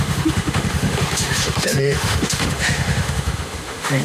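A small motorcycle engine running nearby with a steady low throb, fading away near the end.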